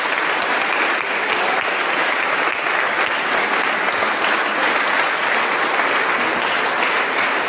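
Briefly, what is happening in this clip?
Sustained applause from a crowd of supporters, steady dense clapping with sharp individual claps standing out throughout.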